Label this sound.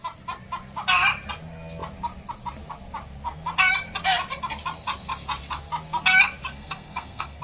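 chicken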